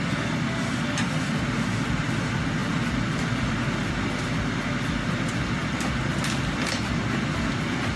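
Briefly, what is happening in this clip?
Steady low rumbling noise with a few light, sharp clicks scattered through it.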